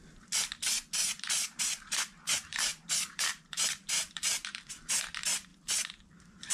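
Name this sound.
spray paint can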